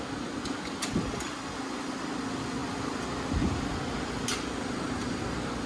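Steady mechanical hum of shop machinery, with a few light clicks as the metal radiator shutter assembly is handled.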